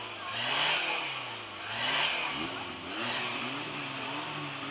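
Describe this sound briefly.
Car engine revved over and over through a loud sport exhaust.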